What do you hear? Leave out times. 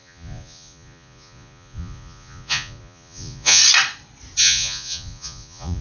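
Steel spoon scraping and clinking against plates while a crumbly mixture is spooned from a steel plate onto a ceramic plate: a string of short scrapes with soft thuds between.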